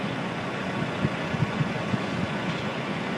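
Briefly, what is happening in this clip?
Steady low rumble of a heavy truck idling.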